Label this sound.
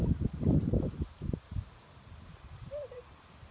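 footsteps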